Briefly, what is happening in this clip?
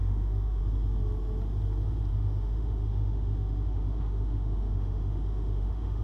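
Volvo EW140D wheeled excavator's diesel engine running steadily, with a faint hydraulic whine that dips and rises as the bucket is worked, and a few light ticks.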